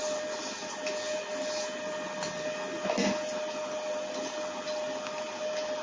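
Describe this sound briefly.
Scattered knocks and clicks of objects handled on a tabletop (metal cut-out letters, a wooden board, a black sheet and scissors) over a steady hum with a constant tone.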